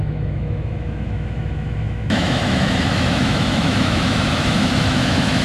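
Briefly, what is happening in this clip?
John Deere tractor engine running steadily, heard from inside the cab.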